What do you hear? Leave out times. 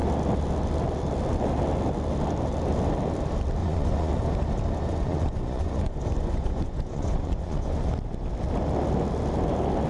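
Steady wind rush on the microphone over the running inline-four engine of a 2006 Yamaha FJR1300 sport-touring motorcycle at road speed.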